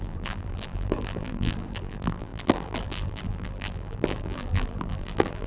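Tennis serve struck right at the start, then a rally: sharp racket-on-ball hits and ball bounces a second or so apart, with the quick footsteps and shuffling of a player on a sand-dressed artificial grass court.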